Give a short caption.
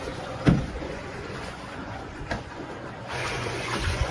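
Water trickling steadily inside a sandstone cave, with a few soft knocks along the way.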